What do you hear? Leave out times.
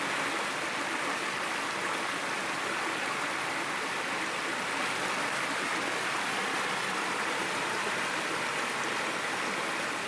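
Shallow stream rushing over rocks.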